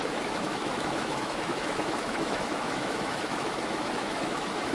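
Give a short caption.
Creek water running and trickling over rocks in a small cascade, a steady, even rushing and burbling.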